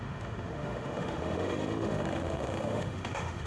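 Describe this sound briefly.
Skateboard rolling over paving stones against a steady rumble of city traffic.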